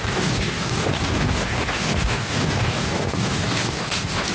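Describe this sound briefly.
A whiteboard eraser rubbing back and forth across a whiteboard, a steady scrubbing with a few soft knocks.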